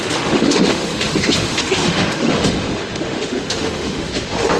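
Wind and sea noise on a boat's open deck: a choppy low rumble, with scattered light clicks throughout.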